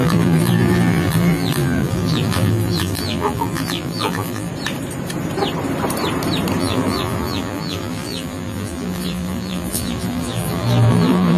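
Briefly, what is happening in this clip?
Chickens clucking, with many short high clicks or chirps scattered among the clucks.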